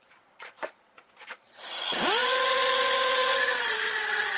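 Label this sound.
angle grinder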